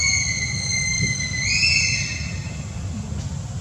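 A baby macaque crying: one long, high-pitched squeal that steps up in pitch about one and a half seconds in and stops about two seconds in, over a low steady rumble.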